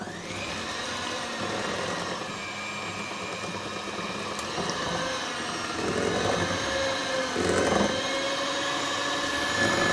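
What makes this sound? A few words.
hand mixer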